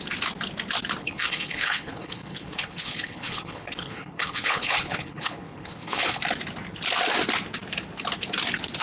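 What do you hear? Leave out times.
Clear plastic wrapper from a trading-card box being torn off and crinkled in the hands.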